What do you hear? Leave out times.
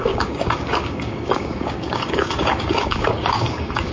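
A small dog eating kibble mixed with chicken and chayote pieces in broth from a stainless steel bowl.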